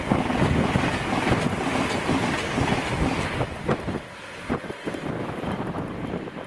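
A multiple-unit train passing close by at speed, its wheels and body making a loud rush and rumble that stops abruptly about three and a half seconds in. After that there is a quieter rumble with wind on the microphone and a few sharp clicks.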